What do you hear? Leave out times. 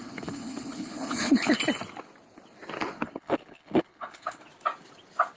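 Rustling and handling noise with a couple of sharp knocks.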